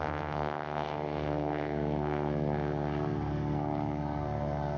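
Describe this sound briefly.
Stearman biplane's radial engine and propeller running loud as it flies past.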